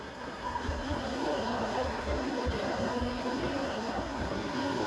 Sound effects > Vehicles
tram-samsung-4
outside, vehicle, tram